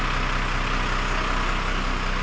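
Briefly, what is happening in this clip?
Crane truck's engine running steadily with an even low hum.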